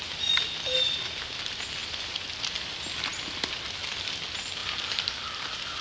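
Steady hiss of light rain falling on pavement, with scattered faint taps. A young child's short wordless vocal sound rises and falls near the end.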